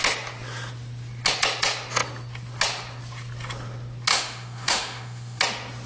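Thule Yepp Maxi EasyFit rack-mount knob being turned by hand, giving sharp single ratchet clicks at uneven gaps, about nine in all, as the child seat is tightened down onto the rear rack. A faint steady low hum lies underneath.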